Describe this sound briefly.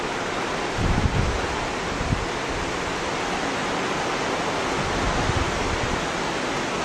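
Steady heavy rain pouring down, a constant even hiss, with a few brief low buffets of wind on the microphone.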